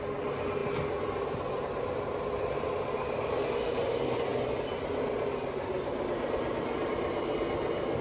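Steady whine of a radio-controlled model Komatsu WA470 wheel loader's electric motors and hydraulics as it drives and works its bucket, the pitch drifting a little in the middle.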